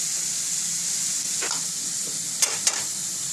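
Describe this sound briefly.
Thick creamy cashew curry simmering and sizzling in an aluminium pan on a gas burner, over a steady high hiss and a low hum.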